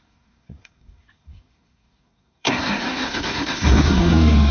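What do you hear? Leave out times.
A few faint knocks.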